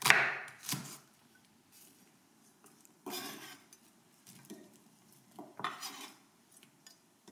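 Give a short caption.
Kitchen knife chopping red onion and garlic on an olive-wood cutting board.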